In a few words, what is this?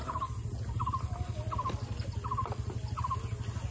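animal call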